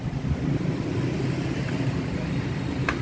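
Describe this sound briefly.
Plastic snap clips on an ASUS laptop's keyboard deck clicking sharply as the case is pried apart.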